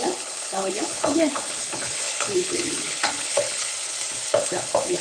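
Onion, cumin and garlic sizzling in hot oil in a stainless steel pot, stirred and scraped with a wooden spoon, with scattered clicks as the spoon knocks against the pot.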